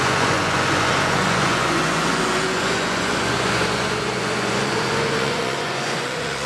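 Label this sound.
diesel engine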